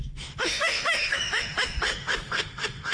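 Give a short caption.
A person laughing.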